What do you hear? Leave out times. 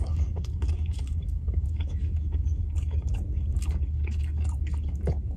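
A person chewing a mouthful of chili cheese fries close to the microphone, with irregular small clicks and smacks of the mouth, over a steady low hum inside a car's cabin.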